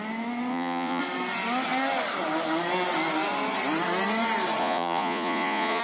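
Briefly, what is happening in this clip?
Small two-stroke petrol engines of two 1/5-scale RC buggies, a Rovan Baja 29cc and a HARM, revving hard under full throttle. The pitch swings up and down as the throttle is worked.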